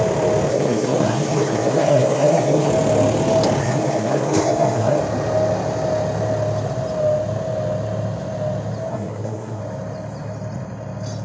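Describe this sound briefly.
Force Motors Sanman 6000 LT tractor engine running under load as it pulls a disc harrow through grassy soil, with a steady whine over the engine note.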